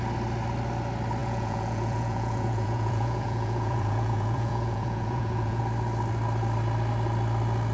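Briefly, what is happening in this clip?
JCB 3DX backhoe loader's diesel engine running under work as it digs and loads mud, a steady low drone that dips briefly a few times.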